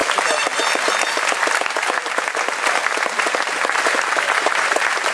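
Large crowd applauding, many hands clapping at once in a steady, dense patter.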